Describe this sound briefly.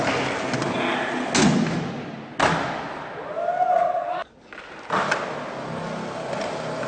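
Skateboard tricks on a smooth concrete floor: wheels rolling, with about half a dozen sharp board slaps and landings that echo off the walls of the hall.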